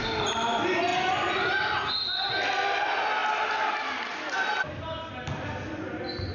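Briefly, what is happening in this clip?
Basketball game in a gym: the ball bouncing on the hardwood court among indistinct shouting and chatter from players and spectators, echoing in the large hall.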